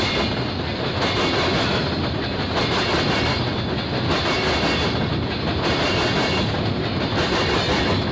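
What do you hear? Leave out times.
Freight train of hopper cars rolling past close by: a steady loud rumble of steel wheels on rail.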